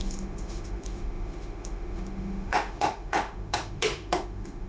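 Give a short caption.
A slotted metal spoon scraping and knocking against the inside of a metal pressure cooker as spice powders are stirred into cooked onion and tomato.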